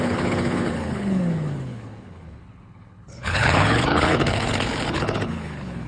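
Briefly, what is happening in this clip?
Ford 7.3 IDI V8 diesel in an F-350 wrecker revving again and again after sitting for over a year.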